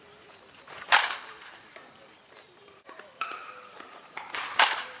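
Softball bat hitting a ball twice, about three and a half seconds apart, each a sudden sharp hit with a short ring.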